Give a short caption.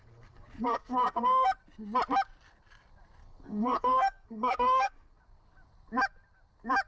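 Goose honks.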